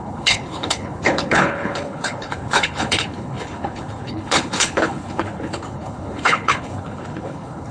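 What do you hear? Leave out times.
Irregular knocks and light metallic clinks, about ten of them, as things are moved and handled.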